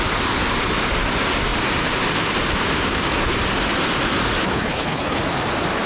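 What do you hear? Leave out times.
Wind gusting over the microphone, a fluctuating low rumble over a steady hiss of sea surf breaking on rocks below.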